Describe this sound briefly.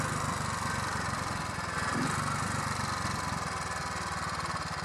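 Royal Enfield 500 Electra X's single-cylinder four-stroke engine running on the road, the revs climbing in a gear and dropping back sharply at a gear change, several times over.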